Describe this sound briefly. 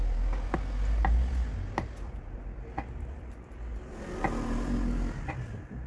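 Kitchen knife slicing through a block of homemade firm tofu.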